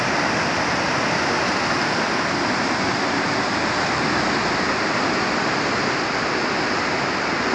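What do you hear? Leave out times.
Steady rushing of a swollen, flooding river, an even noise that starts just after a brief dropout and holds without a break.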